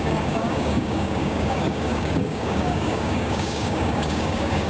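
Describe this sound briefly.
Airliner cabin noise: a steady drone of engines and rushing air, with faint voices over it.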